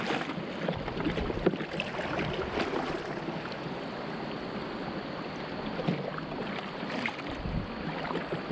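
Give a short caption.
Kayak paddle strokes dipping and splashing in river water.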